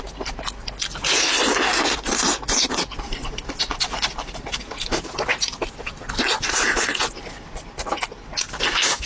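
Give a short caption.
Close-up eating sounds: meat being torn off a roasted bone with the teeth and chewed, in irregular bursts of biting, tearing and chewing.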